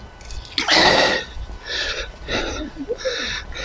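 A person's breathy huffs close to the microphone, short unvoiced bursts coming about once a second, the loudest one about a second in just after a sharp click.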